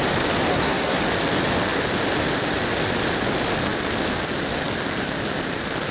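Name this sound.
RC plane motor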